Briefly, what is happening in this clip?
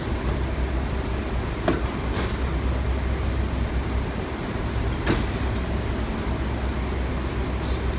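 Mack MR garbage truck's diesel engine idling steadily while cardboard and boxes are tossed into its McNeilus rear-loader hopper.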